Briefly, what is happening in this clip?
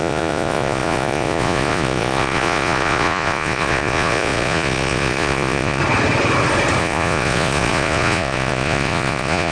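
Jet engines of a Boeing 787 taxiing across the airfield, a steady rushing hum mixed with road traffic.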